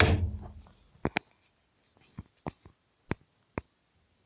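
Hammer striking a chisel set against the metal sleeve of a rubber engine-mount bushing on a Honda Dio scooter engine, the last blow landing right at the start. A handful of light, separate clicks follow.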